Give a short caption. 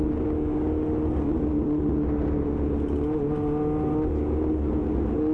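CB400 motorcycle engine and exhaust running under way.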